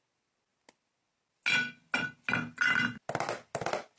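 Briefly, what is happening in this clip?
Snack packaging crinkling and crackling as it is handled and torn open, with clicks and taps as snacks are set out on a platter. It comes in several bursts separated by short pauses.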